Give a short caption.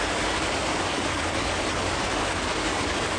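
Small mountain waterfall pouring into a rock pool.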